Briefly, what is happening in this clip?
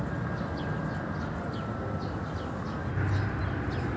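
Outdoor ambience: a steady low rumble, with faint bird chirps now and then.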